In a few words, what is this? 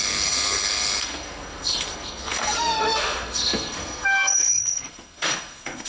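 buzzer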